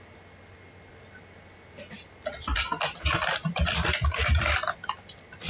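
Computer keyboard typing: a quick run of keystrokes starting about two and a half seconds in and lasting some two and a half seconds.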